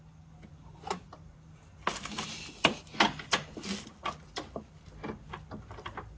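Hands working a threaded fitting by hand on the clutch master cylinder: a brief rustle about one and a half seconds in, then a run of small, irregular clicks and taps as the part is handled and turned.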